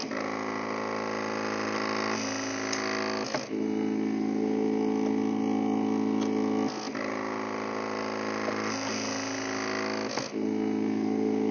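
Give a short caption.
MakerBot Cupcake CNC 3D printer's stepper motors whining steadily as the extruder lays down a raft.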